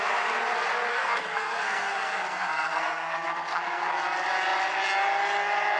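Several mini stock race cars' four-cylinder engines running hard around the oval. The engine pitch sags about one and a half seconds in, then climbs steadily toward the end as they accelerate.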